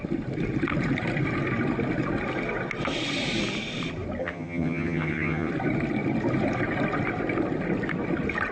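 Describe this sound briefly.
Scuba diver breathing through a regulator underwater.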